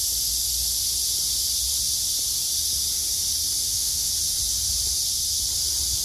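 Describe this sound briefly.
A chorus of summer cicadas buzzing: one continuous high-pitched drone that holds steady throughout, with a low rumble underneath.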